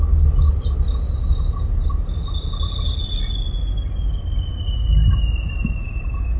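Waterfront ambience: a steady low rumble with a thin, high whine that slowly falls in pitch, and a brief swell of rumble about five seconds in.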